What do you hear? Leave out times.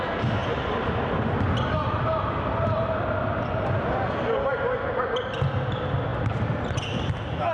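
Basketball scrimmage in a gym: balls bouncing on the hardwood floor under a steady mix of indistinct shouts from players and coaches, echoing around the hall.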